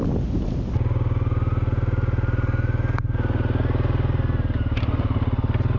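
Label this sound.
ATV engine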